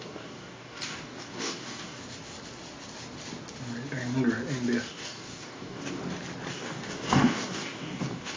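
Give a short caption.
Close-up eating sounds: crab leg shells being cracked and picked apart by hand, with chewing and mouth noises as scattered clicks and crackles.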